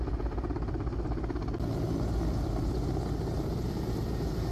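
Mi-8 helicopter flying low overhead as it comes in to land: a loud, rhythmic rotor beat over the steady noise of its twin turboshaft engines.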